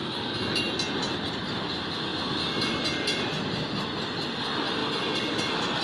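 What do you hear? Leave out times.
Intermodal freight cars rolling past close by: double-stack container well cars and trailer-carrying flatcars. Steel wheels make a steady rumble on the rail, with scattered clicks and a few brief high-pitched squeals.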